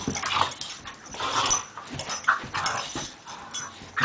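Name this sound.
dogs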